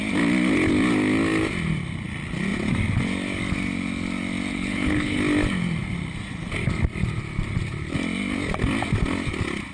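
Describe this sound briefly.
Motocross bike engine heard from on board, revving up and dropping back again and again as the rider goes through corners and jumps. Sharp knocks and rattles from the bike hitting bumps are scattered through it.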